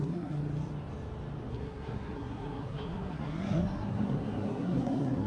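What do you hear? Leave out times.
Road traffic on a city street: car engines running and passing, with a low engine hum that shifts in pitch.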